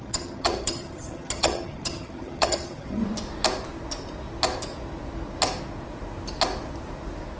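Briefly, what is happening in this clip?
Pyramid metronomes ticking faintly.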